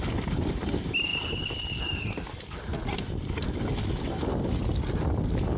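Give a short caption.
Mountain bike speeding down a dirt forest trail: tyres rumbling over dirt and leaves, the bike rattling over bumps, and wind buffeting the chest-mounted camera's microphone.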